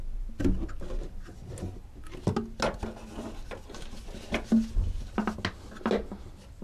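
Scattered clicks, taps and light knocks of hands handling a rubber power-steering hose and its fitting in a car's engine bay, the sharpest knock about six seconds in.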